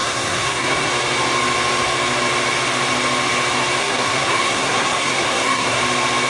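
Electric blower running steadily, pushing air through a venturi air amplifier: an even rush of air with a low motor hum. A steady whine joins about a second in.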